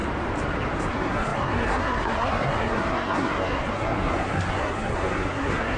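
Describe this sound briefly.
Steady city street ambience: an even wash of urban background noise, with faint ticking footsteps on pavement.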